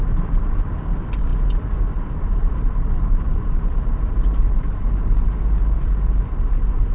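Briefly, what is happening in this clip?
A car driving at a steady speed, heard from inside the cabin: a steady low rumble of engine and tyre noise.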